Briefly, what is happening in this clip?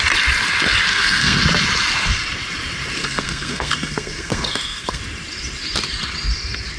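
Steak sizzling on the campfire.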